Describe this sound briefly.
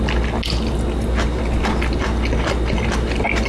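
Close-miked biting and chewing of a mouthful of braised kimchi: wet mouth sounds with many small sharp clicks and the odd crunch.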